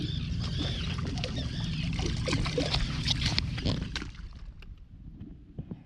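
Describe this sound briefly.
A boat engine runs steadily with a low hum, and birds give repeated high chirping calls over it. There are scattered clicks and knocks.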